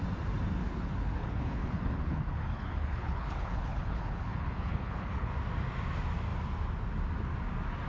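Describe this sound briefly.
Street traffic: a steady rumble of cars and tyres on the road beside the sidewalk.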